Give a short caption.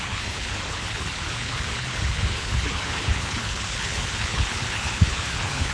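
Rows of fountain jets splashing into an ornamental pool.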